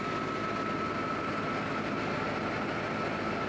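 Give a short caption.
Wheat thresher running steadily while threshing wheat: a constant loud mechanical din with a steady high whine over a low hum.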